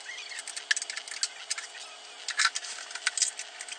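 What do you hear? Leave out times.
Irregular clicks, clinks and knocks of metal sit-ski parts being handled and bolted together.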